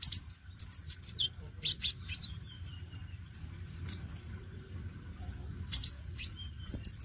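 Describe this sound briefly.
Male Van Hasselt's sunbird (konin) singing in a cage: clusters of short, sharp, high chirps and ticks, repeated throughout. A steady low hum runs underneath.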